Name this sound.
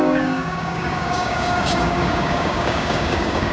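freight train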